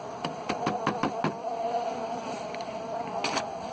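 Honeybees buzzing steadily around an open hive, with a quick run of four or five sharp taps about a second in.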